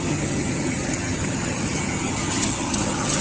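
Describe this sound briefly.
A steady low mechanical hum, as of a motor running, with a few faint clicks over it.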